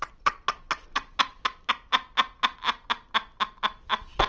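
A man laughing in a long string of short, evenly spaced "ha" bursts, about four a second, cut off suddenly near the end.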